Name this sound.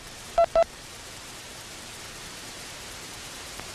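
Morse code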